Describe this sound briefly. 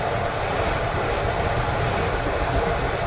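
A cloth rubbed quickly back and forth over a fiberglass bathtub's gelcoat, a fast scratchy swishing.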